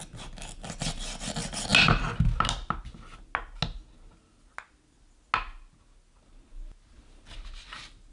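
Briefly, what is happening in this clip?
A toy knife cutting velcro-joined wooden play fruit: rasping rips as the velcro halves tear apart, and sharp wooden clacks of the pieces and knife against a wooden cutting board, in several bursts with pauses between.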